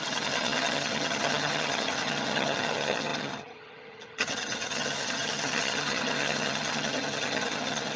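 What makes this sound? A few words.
wood lathe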